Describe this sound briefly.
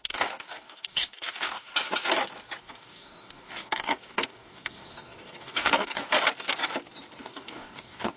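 Irregular clicks, taps and rustles of a hand working an Allen wrench in a scooter's crankcase drain plug to loosen it. Short chirps, like a small bird's, come now and then in the background.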